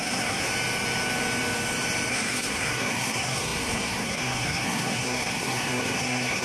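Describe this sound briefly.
Woodworking production-line machinery running steadily: motors, cutters and dust extraction making an even din.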